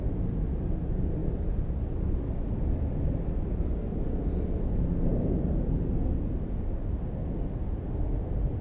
Crossland Rd, Reading, UK - Abbey Amphitheatre
10 minute meditation sitting at the bottom of the small amphitheatre behind Reading Library (spaced pair of Sennheiser 8020s with SD MixPre6)
8 November 2017, 13:20